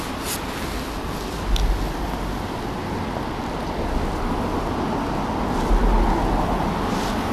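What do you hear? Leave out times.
Wind gusting on the microphone: low rumbling buffets that come and go over a steady rush of noise, with a few faint clicks.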